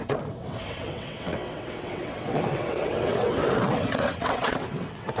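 Skateboard on concrete: a sharp clack as the board goes down, wheels rolling, then the trucks grinding along a concrete ledge in a 5-0 and two sharp clacks near the end as the board comes off and lands.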